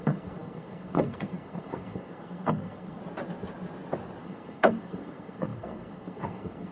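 Footsteps: soft, short taps about one every three-quarters of a second, unevenly spaced, over a faint steady hum.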